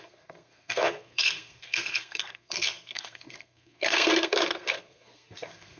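Hard plastic toy Oreo cookie pieces from a Fisher-Price game set down one at a time on a table, a string of separate clacks with a louder cluster about four and a half seconds in.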